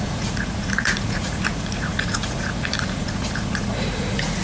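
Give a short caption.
A domestic cat eating dry kibble from a bowl, with irregular crunches and chewing over a faint steady low hum.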